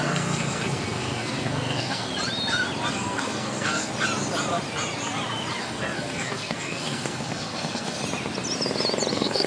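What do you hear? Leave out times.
Many caged songbirds chirping and singing at once: overlapping high twitters and quick whistled slurs.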